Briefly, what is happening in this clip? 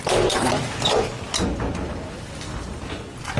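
A door being opened and shut: two loud bangs.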